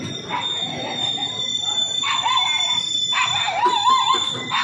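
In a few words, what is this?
dog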